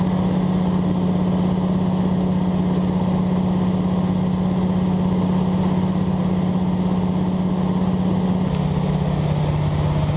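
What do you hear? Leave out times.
Single-engine light aircraft in flight: the engine and propeller running steadily at cruise with rushing wind.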